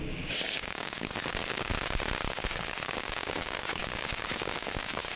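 Crackling ground fountain (F1 youth firework) erupting: after about a second of quieter hissing it bursts into a loud, dense crackle of countless small pops that stops abruptly shortly before the end.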